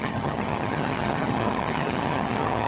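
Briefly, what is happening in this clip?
Express passenger train of red LHB coaches hauled by a WAP7 electric locomotive, passing at speed.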